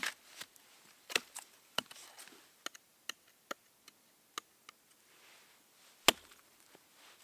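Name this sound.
hatchet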